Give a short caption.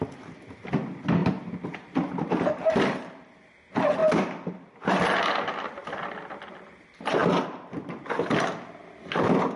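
Rummaging through a fishing tackle box: rustling of plastic bags and paper, with irregular knocks and clatter as items are moved and its trays are pulled open.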